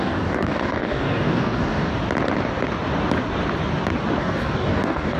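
Fireworks going off overhead in a string of sharp bangs and crackles at irregular intervals, some in quick clusters, over a steady rushing noise.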